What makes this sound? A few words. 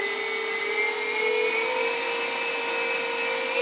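ducted fan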